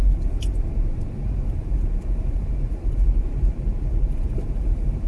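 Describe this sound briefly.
Mazda 3 on the move in traffic.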